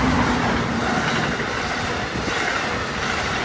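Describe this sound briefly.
Amtrak passenger train of silver Amfleet cars passing at speed.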